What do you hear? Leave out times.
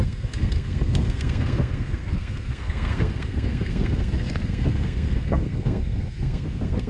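Mountain bike descending a dirt downhill trail: wind buffeting the camera's microphone over a steady rumble of knobby tyres on dirt, with frequent clatter and knocks from the bike's chain and parts over bumps.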